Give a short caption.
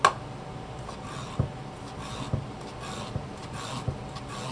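Kitchen knife slicing raw bigfin reef squid on a wooden cutting board: irregular sharp taps of the blade against the board.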